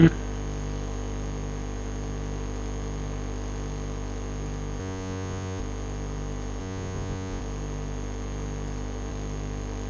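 Steady electrical hum and hiss of the recording setup, with a faint high whine and a low buzz that pulses about every two-thirds of a second. A short voice-like sound comes right at the start.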